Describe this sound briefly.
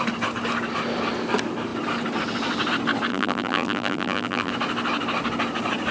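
Two bully-type dogs panting rapidly and steadily, mouths open and tongues out.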